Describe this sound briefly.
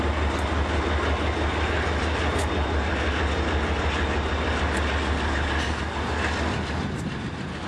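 Norfolk Southern coal train passing slowly: the steady low drone of its EMD SD40-2 and GE Dash 9-40CW diesel locomotives, with steel wheels clicking over the rails.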